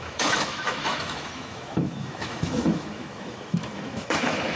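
Sharp cracks of roller hockey play, puck and sticks striking the boards and rink floor, ringing in a large hard-walled rink. The loudest comes about half a second in, another follows near two seconds, and two more come close together near the end.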